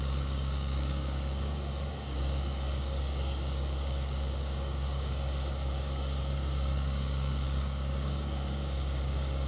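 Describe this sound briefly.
SANY SY75C excavator's diesel engine running steadily while the machine works.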